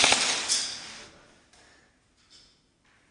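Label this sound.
airsoft gun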